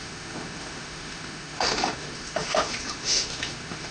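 A wooden spoon stirring water and chicken pieces in an enamel pot: liquid sloshing, with a few sharp knocks of the spoon against the pot, the loudest about two seconds in.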